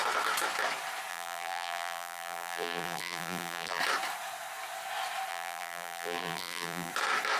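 LEGO ball-conveyor screw module running: small plastic balls clatter and click irregularly as they roll through the turning helix of curved plastic panels and down the ramp, over a steady motor whir.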